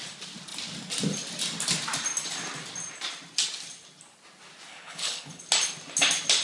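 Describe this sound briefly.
Yorkshire terriers play-fighting, making dog noises, with many quick, sharp clicks and scrabbles of claws on a laminate floor.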